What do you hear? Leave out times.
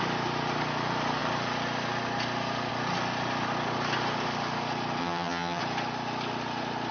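John Deere 928E two-stage snowblower's engine running at a steady speed as the machine is test-driven after a new friction wheel was fitted.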